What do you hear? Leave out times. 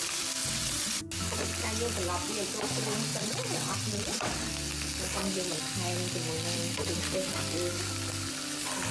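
Catfish pieces coated in a lemongrass spice paste sizzling in hot oil in a frying pan as they are stir-fried, with a spatula scraping through them and now and then clicking against the pan.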